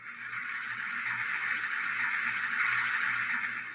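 A steady hiss of noise that swells in about half a second in, holds level, and falls away near the end.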